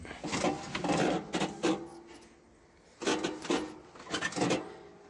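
Handling noises of someone climbing into a tractor cab and settling in the seat: irregular rubbing, creaking and knocking in two spells with a short lull between them, and a sharp click near the end.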